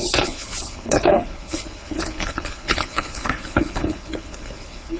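Crayons clicking and rattling in a cardboard crayon box as one is picked out: irregular light clicks and taps, sharpest about half a second in and just before one and a half seconds in.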